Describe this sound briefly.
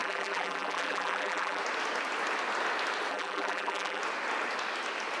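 Church congregation applauding steadily.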